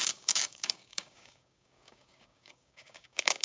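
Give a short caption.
Protective wrap sheet being peeled and pulled off a new MacBook Pro.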